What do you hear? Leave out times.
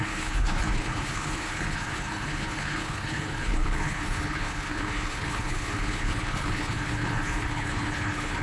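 UD Croner garbage truck's diesel engine running steadily.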